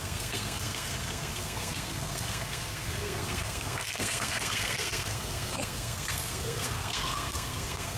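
Macaques splashing in pond water, with a burst of splashing about four seconds in as an adult grapples with an infant, and a single sharp knock shortly after.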